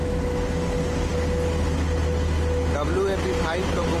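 WAP-5 electric locomotive rolling close past into the station: a steady deep hum with a constant mid-pitched whine over the noise of the train. A voice is heard briefly near the end.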